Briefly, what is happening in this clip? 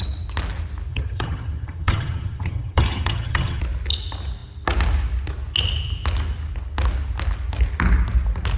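A small ball bouncing on a wooden gym floor and being tapped up by the feet: irregular knocks and taps, one after another, in bounce juggling.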